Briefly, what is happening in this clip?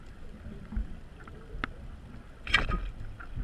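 Underwater sound.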